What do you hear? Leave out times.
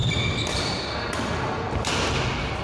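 Badminton rally in a large hall.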